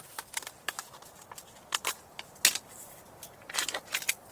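Plastic water bottle being handled on a table: irregular sharp crinkles and clicks, the loudest near the middle and a quick cluster about four seconds in.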